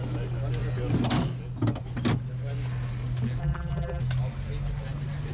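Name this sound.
car engine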